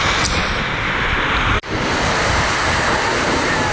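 Waterfall rushing: a loud, steady roar of falling water, broken by a momentary gap just under two seconds in.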